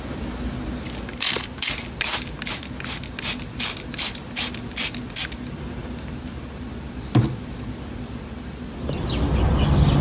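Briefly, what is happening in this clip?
Hand-pumped spray bottle misting water onto potting soil.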